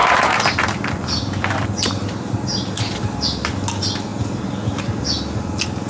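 A small bird chirping in short notes about once a second, over a few faint sharp clicks from eating with a spoon.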